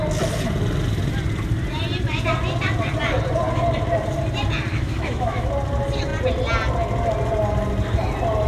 Soundscapes > Urban
Street Ambience, Bak Peng, Thailand (March 20, 2019)
Ambient recording of street life in Bak Peng, Thailand, from March 20, 2019. Features local activity, people, motorbikes, and typical urban sounds.